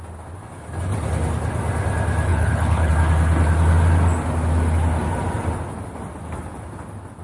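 A low engine rumble with a steady hum that swells about half a second in, is loudest around the middle, and fades away again, like a heavy vehicle passing.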